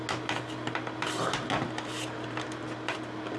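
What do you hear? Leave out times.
Irregular sharp clicks and knocks of hard plastic model-kit parts being forced together as a tight-fitting hull section of a tank model is wrestled into place.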